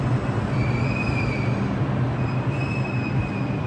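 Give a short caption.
R142 subway train pulling into the station and slowing, with a steady low hum.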